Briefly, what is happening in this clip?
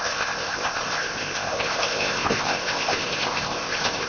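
Steady gush of water pouring from the tap into a concrete slop sink, splashing as the basin fills.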